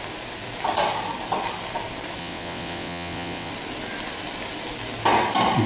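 Chicken pieces in a green herb paste sizzling steadily on a flat griddle without oil, frying in their own fat under a heavy stone weight. A faint click about half a second in and a short knock near the end.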